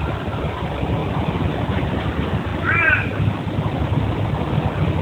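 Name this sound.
animal call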